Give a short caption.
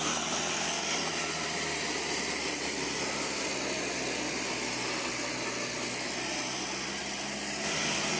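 Diesel engine of heavy construction machinery running steadily.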